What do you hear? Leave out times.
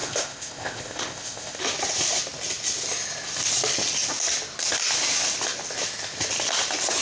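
Foil and plastic packaging being handled, crinkling and rustling with irregular sharp crackles and clicks.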